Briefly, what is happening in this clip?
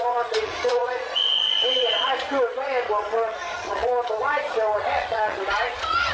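Several voices chattering close to the microphone, the talk of people on a football sideline with no clear words, over a steady low hum.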